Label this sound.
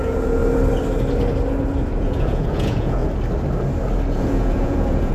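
bus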